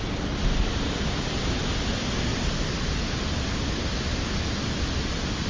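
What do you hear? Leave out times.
Steady, even rushing noise at a constant level, with a few soft low thumps.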